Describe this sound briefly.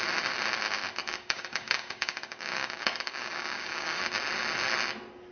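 MIG welding arc from a Millermatic 250 laying a bead on steel pipe coupon, a steady crackling sizzle.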